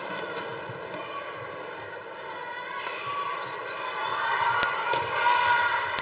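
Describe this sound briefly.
Badminton rally.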